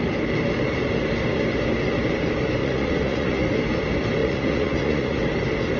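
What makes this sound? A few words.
gas stove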